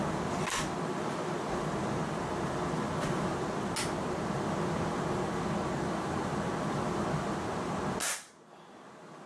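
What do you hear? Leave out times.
A few light clicks while a Hatsan Striker 1000x .22 break-barrel spring-piston air rifle is cocked and loaded.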